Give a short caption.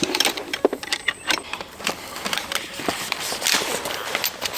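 Camping gear being handled: a string of irregular sharp clicks and clacks, about a dozen scattered through, with quieter rustling between them.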